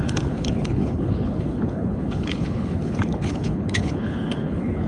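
Steady low rumble of wind and water on open ocean, with scattered short clicks.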